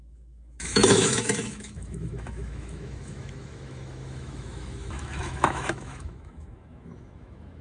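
Steel hanging rods clanking and rattling against a steel drum smoker as they are set in place. The loudest clank comes about half a second in, with a second sharp clank about five and a half seconds in and quieter scraping afterwards.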